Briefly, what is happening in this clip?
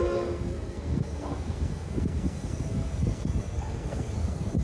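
C62 steam locomotive moving slowly under its own steam, with irregular low rumbling and knocks from the engine.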